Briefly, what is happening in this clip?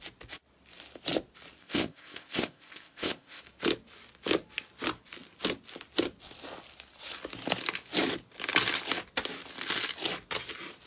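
Slime being pressed, squeezed and stretched by hand, giving dense, irregular crackling pops and sticky tearing sounds.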